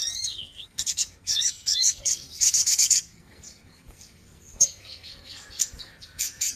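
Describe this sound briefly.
Sunbird (sogon) singing.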